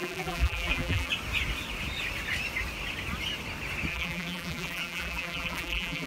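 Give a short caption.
A flock of young chicks peeping continuously, a dense chorus of many short high chirps.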